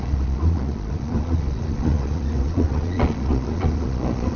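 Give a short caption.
Train running.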